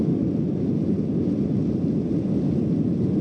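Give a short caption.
Cabin noise of an Airbus A320-family jet airliner during its takeoff run and climb-out: the engines at takeoff thrust and the rumble of the run, a loud, steady, deep roar heard from a seat over the wing.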